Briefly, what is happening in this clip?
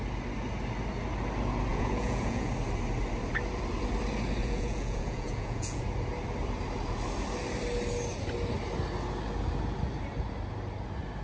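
Diesel train's engine running with a steady low rumble, a few faint clicks over it.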